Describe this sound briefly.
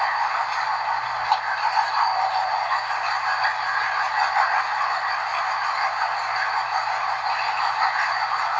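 Steady running noise of a Class 201 'Hastings' diesel-electric multiple unit under way, heard from inside its rear cab: an even mix of train noise with a steady low hum underneath and a few faint knocks.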